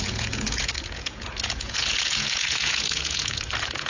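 Thin clear plastic parts bag crinkling as it is handled and crumpled, loudest in the second half.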